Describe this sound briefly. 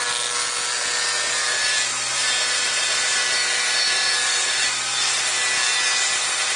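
Table saw ripping a plywood panel: the blade cuts steadily under load, a constant sawing noise with a steady motor tone under it.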